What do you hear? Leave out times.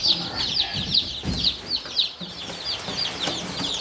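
Day-old Black Australorp chicks peeping nonstop inside their cardboard shipping box: many high, falling cheeps overlapping at once. The box rustles and knocks as it is handled and opened.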